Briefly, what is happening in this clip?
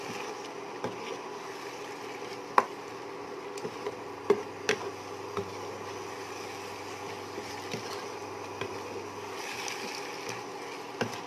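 Wooden spatula stirring potatoes and beans in a nonstick wok.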